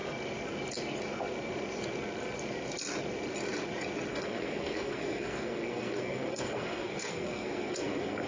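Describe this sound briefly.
Close-miked chewing of loaded tortilla-chip nachos: wet, squishy mouth sounds with a few sharp mouth clicks.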